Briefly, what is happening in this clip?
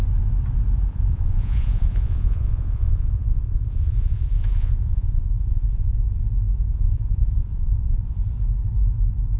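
Steady low rumble of a car driving slowly, heard from inside the cabin.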